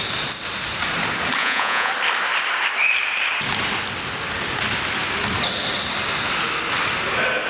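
Sound of an indoor basketball game in a sports hall: the ball bouncing on the court, short high squeaks scattered through it, and players calling out.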